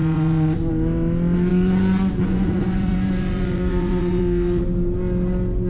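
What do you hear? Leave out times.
Honda Accord CD5's stock H22A Euro-R four-cylinder VTEC engine, breathing through a 4-2-1 header and 3-inch piping, heard from inside the cabin as it is driven hard. The engine note climbs and drops again and again with throttle and gear changes.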